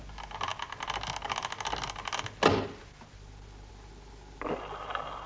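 A rapid run of evenly spaced clicks ends in a sharp knock. Near the end a wind-up gramophone starts playing a 78 rpm record, with thin, narrow-band sound.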